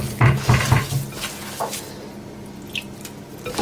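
Hands kneading wet minced-meat köfte mixture in a glass bowl. The mix is being moistened with water, giving wet squishing strokes: several in quick succession at the start, a quieter stretch in the middle, and a few more near the end.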